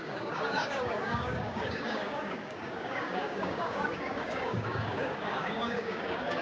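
Audience chatter: many people talking at once in a packed hall, a steady babble of overlapping voices.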